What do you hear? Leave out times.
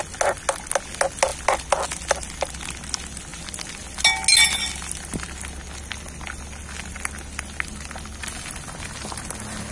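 Beaten egg frying in a nonstick pan, a faint steady sizzle.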